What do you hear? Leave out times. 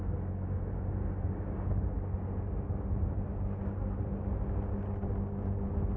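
Steady drone of a moving road vehicle: engine hum with road noise, holding an even pitch throughout.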